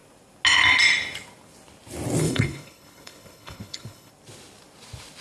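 Ceramic dishes clinking, a small sauce bowl knocked against a plate, with a short ringing. About a second and a half later comes a duller scraping knock of dishware moving on the table.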